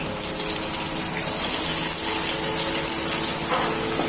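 Green chillies frying in hot oil in an aluminium kadai, a steady sizzle.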